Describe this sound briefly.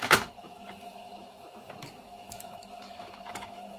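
Hard plastic clicks and knocks as the pressure-switch assembly of a dismantled electric shower is handled and worked loose.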